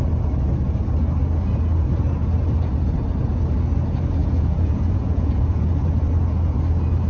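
Vehicle engine running with a steady low rumble.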